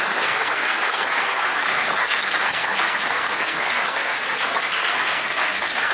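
Audience applauding steadily, a roomful of people clapping; the applause cuts off suddenly near the end.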